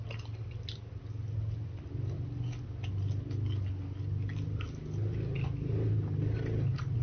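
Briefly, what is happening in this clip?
Close-miked chewing and biting of spaghetti and fried Spam, wet mouth sounds with many short sharp clicks and smacks scattered throughout.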